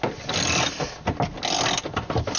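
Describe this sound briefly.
Socket ratchet on a long extension clicking in quick back-and-forth strokes as it backs out a seat belt anchor bolt.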